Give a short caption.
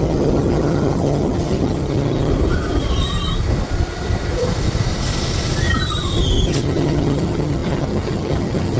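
New York City subway trains running through an underground station: a loud, steady rumble of steel wheels on rail, with several brief high-pitched wheel squeals.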